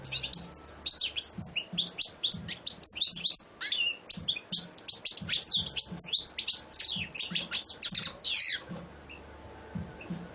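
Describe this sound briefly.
European goldfinch singing.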